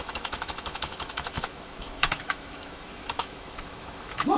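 Computer keyboard typing: a quick run of keystrokes in the first second and a half, then a few separate key presses. A short hum of voice comes near the end.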